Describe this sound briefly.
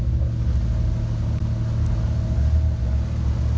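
Off-road 4x4's engine running at low revs as it crawls through a muddy rut, over a steady hiss of rain.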